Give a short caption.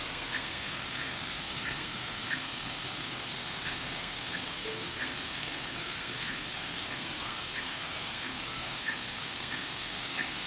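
Steady hiss of falling sleet and wet snow, with faint, fairly regular light ticking.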